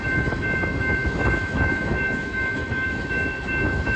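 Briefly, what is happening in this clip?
A freight train of tank cars rolling steadily past.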